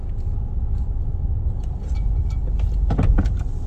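Ryko Voyager II rollover car wash running, heard from inside the car: a steady low rumble of wash machinery and water spraying onto the car, with a few light knocks about two and a half seconds in.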